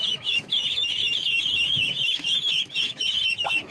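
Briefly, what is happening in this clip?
A flock of ducklings peeping continuously, many rapid high peeps overlapping.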